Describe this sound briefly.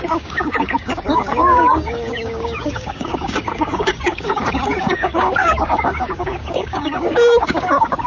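A large flock of chickens clucking continuously, many short calls overlapping with no break.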